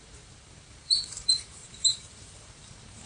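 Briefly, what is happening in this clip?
Fly-tying handling noises at the vise.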